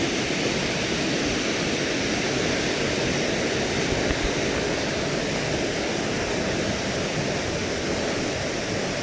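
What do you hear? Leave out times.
Steady rush of a fast river running and splashing over rocks.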